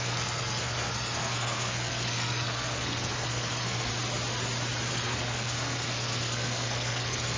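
Steady low hum over an even hiss, a constant background drone with no distinct events.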